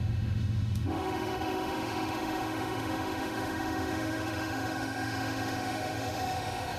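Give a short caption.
CSX diesel locomotive's multi-note air horn sounding for a grade crossing.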